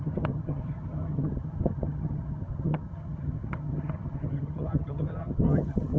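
Wind rumbling on the microphone, with a sharp thud about half a second in as the football meets the diving goalkeeper, then a few fainter knocks. Brief voices near the end.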